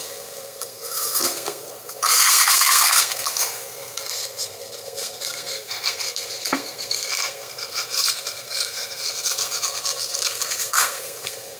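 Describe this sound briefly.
A small metal scoop scraping and tapping as coloured sand is spooned into a glass sand-art frame: soft scratching and scattered sharp clicks.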